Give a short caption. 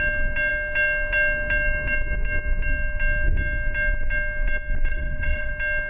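A level crossing's warning bell rings steadily over a low rumble.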